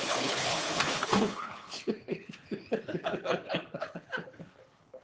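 Parrot AR.Drone quadcopter's four rotors whirring with a loud hiss, a couple of knocks, then the motors cut off suddenly about one and a half seconds in. A person then laughs in quick bursts for about three seconds.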